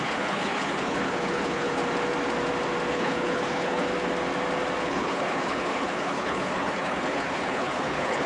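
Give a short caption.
Interior noise of a Volvo B10BLE single-deck bus under way: its rear-mounted diesel engine running.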